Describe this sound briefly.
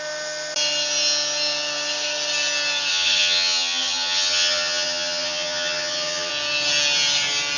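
Table saw on a combination woodworking machine running and ripping a wooden block lengthwise: a steady motor whine with the hiss of the blade cutting.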